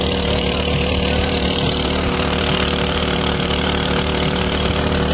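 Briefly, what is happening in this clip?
Small single-cylinder gasoline engine of a portable water pump running steadily at constant speed while pumping pond water out through its hoses.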